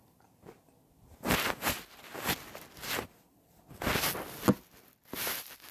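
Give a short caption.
Handling noise from a phone being moved about close to its own microphone: irregular rustling, scraping and knocks in bursts as the phone, which keeps failing to stay propped up, is repositioned.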